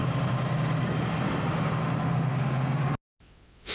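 T-72 tanks' V-12 diesel engines running as the tanks drive, a steady low drone under a noisy rush. It cuts off suddenly about three seconds in.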